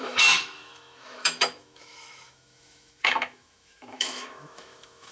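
Heavy steel press blocks and a motorcycle transmission gear set clanking on the steel bed of a hydraulic shop press as they are shifted and set in place: about five sharp metal knocks, each ringing briefly.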